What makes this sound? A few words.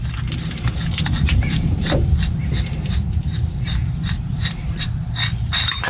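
slide hammer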